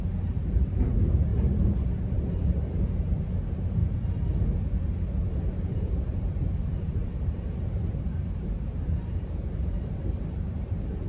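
Steady low rumble of a GO Transit commuter train, heard from inside a coach, swelling slightly about a second in.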